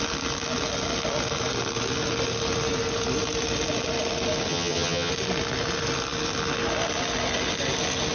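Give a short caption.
Wire-fed MIG/MAG welding arc crackling and sputtering steadily as an automatic orbital carriage runs a weld bead around a steel pipe, with a steady hum underneath.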